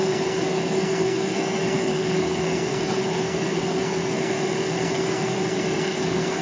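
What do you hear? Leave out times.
Horizontal directional drilling rig running: a steady engine and hydraulic drone with a constant hum.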